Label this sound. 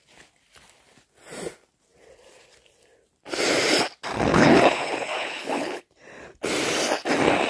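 nose blowing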